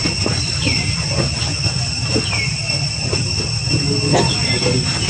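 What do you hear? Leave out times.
Steady high-pitched drone of insects, with a few short falling chirps and scattered light clicks and taps.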